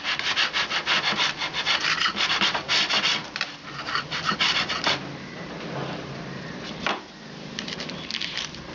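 A knife sawing back and forth through a baked loaf cake, its crust rasping under quick, rapid strokes for about six seconds before the cutting stops. A single sharp click follows about a second and a half later, with a few lighter strokes after it.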